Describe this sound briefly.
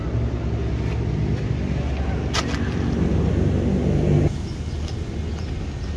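Mercedes-Benz E250 CGI's 2.0-litre turbocharged four-cylinder idling with a steady low rumble.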